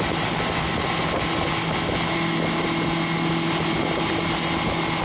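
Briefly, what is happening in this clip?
Yamaha 115 outboard motor towing at speed.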